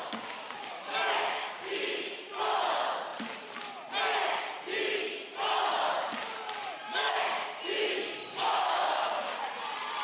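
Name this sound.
cheerleaders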